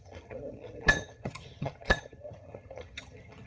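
Sharp clinks of dishes being knocked as food is handled by hand, with three loud ones about a second apart, the first two ringing briefly. Softer clicks and knocks come between them.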